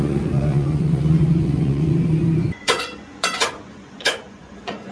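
A loud, steady workshop motor hum cuts off about two-thirds of the way in. It is followed by four or five sharp metallic clanks as a steel strip is handled at a three-roll plate-bending machine.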